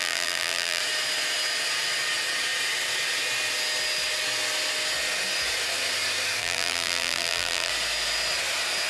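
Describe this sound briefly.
5-in-1 hot air styler (a Dyson Airwrap copy) running steadily.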